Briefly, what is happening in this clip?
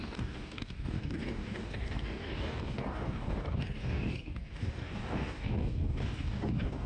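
Wind buffeting the microphone during a fast mountain-bike descent on a dirt trail, with tyre rumble and frequent clatters and knocks from the bike over bumps.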